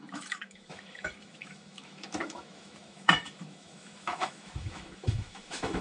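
Light clicks and knocks of a stainless-steel measuring cup of water being handled and set on the countertop, with faint drips of water and one sharper metallic clink about three seconds in.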